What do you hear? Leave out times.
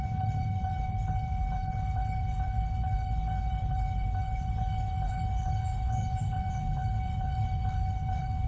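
Railway level-crossing warning alarm sounding a steady high tone over a heavy low rumble of engines and traffic.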